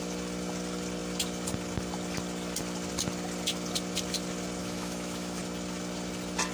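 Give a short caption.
Live snail shells being cracked with a small hammer on a stone slab, heard as scattered sharp clicks and knocks as the shells are tapped and clink together.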